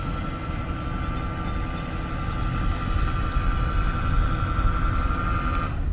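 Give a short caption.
A remote-control boat's small electric motor whining steadily.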